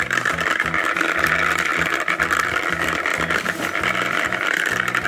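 Small electric motor of a tornado maker toy running steadily, whirring as it spins the water in its cone into a vortex, with Lego minifigures churning in the water.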